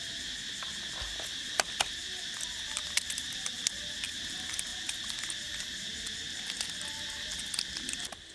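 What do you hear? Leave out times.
Steady, high chorus of insects trilling.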